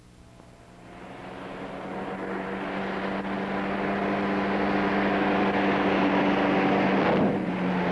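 Ford pickup truck driven fast on a dirt road, its engine drone and road noise growing steadily louder as it approaches and comes close by, with a brief dip about seven and a half seconds in.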